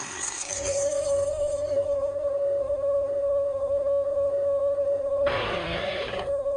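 Television test-card tone: a single steady beep starts about half a second in and holds. Near the end it is overlaid by a burst of hiss about a second long, like TV static. Before the tone, the start is noisy with a few knocks.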